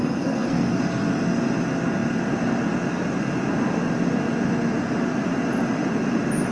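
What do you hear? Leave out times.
Steady mechanical drone with several steady humming tones layered over it, unchanging throughout.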